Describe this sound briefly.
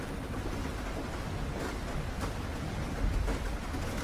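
Steady rain falling, with low rolls of thunder rumbling up several times through it.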